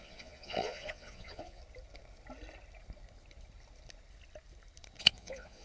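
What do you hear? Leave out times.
Muffled water heard underwater: a steady gurgling and bubbling.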